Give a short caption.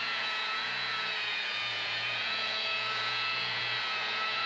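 Electric angle grinder with a coarse 60-grit sanding disc, sanding a wooden door. Its motor whine wavers in pitch as the disc is pressed into the wood and eased off.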